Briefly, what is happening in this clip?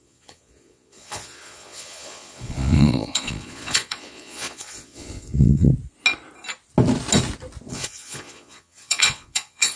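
A ring spanner on the crankshaft sprocket bolt of a VW petrol engine, clinking and knocking as the crankshaft is turned over by hand in about eight separate pulls. Each pull brings a heavier knock or rub along with sharp metal clicks as the spanner is worked and reset.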